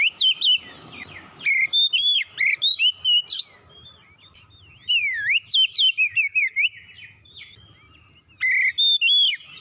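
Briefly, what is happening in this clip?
Oriental magpie-robin singing.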